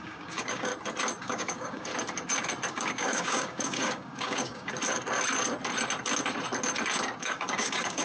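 Rapid, irregular clicking of a ratchet and socket as the factory IRS subframe bolt is spun loose by hand. The clicking starts about half a second in.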